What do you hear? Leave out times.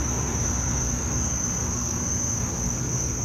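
Steady, high-pitched chorus of singing insects: an even, continuous drone with a few faint clicks over it.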